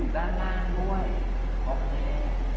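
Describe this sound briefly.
Toyota GR Supra engine idling, heard at the exhaust as a steady low drone.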